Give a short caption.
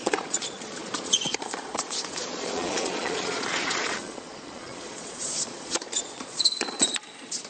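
Tennis balls struck by rackets and bouncing on a hard court, a series of sharp knocks, with short high squeaks of tennis shoes and crowd noise from the stands.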